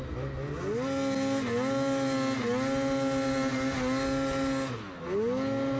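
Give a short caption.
Two-stroke snowmobile engine (Lynx Boondocker RE 3700's 850 E-TEC) heard from the rider's seat under way in deep snow.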